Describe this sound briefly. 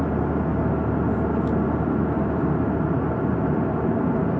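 Airliner cabin noise at cruise: a steady rush of engine and airflow sound with a few held tones and occasional faint clicks.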